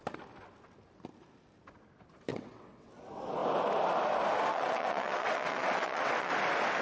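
Racket strikes on a tennis ball in a grass-court rally, about five sharp hits starting with the serve. A crowd then breaks into loud cheering and applause about three and a half seconds in, holding steady at the end of the point.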